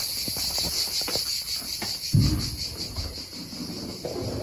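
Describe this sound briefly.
Insects chirping in a fast, even pulsing rhythm that carries on steadily.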